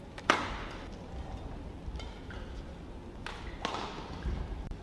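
Badminton rally: rackets striking the shuttlecock. The loudest is a sharp hit about half a second in, likely a smash, followed by several quieter hits about a second or so apart.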